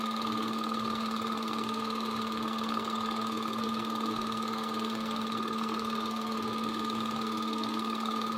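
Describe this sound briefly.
8mm film projector running: a steady motor and fan hum with several constant tones, unchanging throughout.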